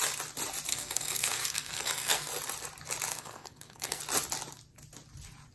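Plastic Lego minifigure blind bag crinkling as it is handled and opened, the crinkling dying down a little before the end.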